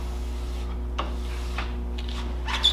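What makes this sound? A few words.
wax applicator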